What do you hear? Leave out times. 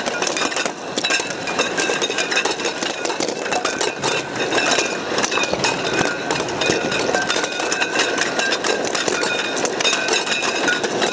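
Large balls rolling and grinding around inside shallow ceramic bowls: a continuous rolling rattle full of fine clicks, with the bowls ringing in several steady tones.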